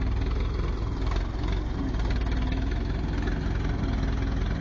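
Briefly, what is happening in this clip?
Turbocharged four-cylinder diesel engine of an Ursus C-360 tractor running steadily under load as it pulls a cultivator across ploughed ground, passing close by.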